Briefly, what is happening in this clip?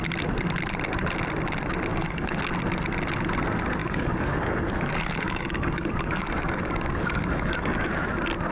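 Mountain bike riding over a rough dirt singletrack: continuous tyre rumble with many small rattles and knocks from the bike, and wind on the microphone.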